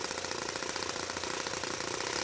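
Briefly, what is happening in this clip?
Saito FA-82a single-cylinder four-stroke glow engine on a thrust test stand, running at a moderate level.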